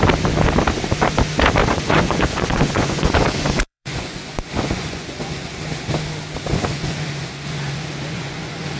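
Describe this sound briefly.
Tour boat's motor running at a steady pitch.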